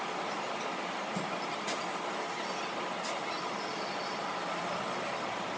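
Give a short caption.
Steady factory machinery noise.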